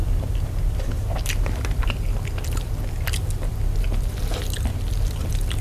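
Bare fingers squishing and mixing sauce-soaked rice on a banana leaf, with scattered short wet clicks and smacks and some chewing, over a steady low hum.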